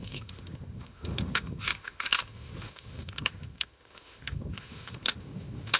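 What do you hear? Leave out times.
Gloved hands working on a disassembled rifle: a string of sharp metal clicks and rattles as parts are handled and fitted together, over dull knocks and rubbing of the gun being moved.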